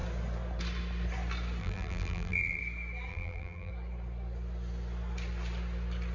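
Ice rink ambience: a steady low hum with distant crowd voices and a few faint knocks, and one short, single-pitch whistle blast about two seconds in, a referee's whistle stopping play.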